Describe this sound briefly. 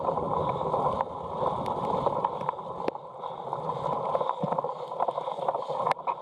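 Steady rushing noise of wind on the microphone and tyres rolling over grass while a cyclocross bike is being ridden, with scattered sharp clicks and rattles from the bike.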